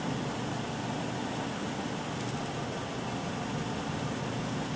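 2004 Dodge Neon four-cylinder engine idling steadily, with the plug wire on cylinder two shorted out to cause an ignition misfire.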